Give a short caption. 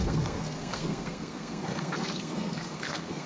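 Oars working an inflatable PVC boat: irregular knocks and splashes from the strokes, with creaks from oarlocks that have not been greased.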